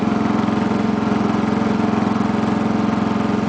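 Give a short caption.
The 8 hp Briggs & Stratton single-cylinder engine of a 1975 Sears lawn tractor, running at a steady speed as the tractor is driven along.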